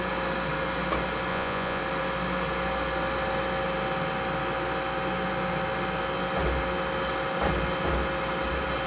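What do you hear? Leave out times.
Steady electric hum of shop machinery.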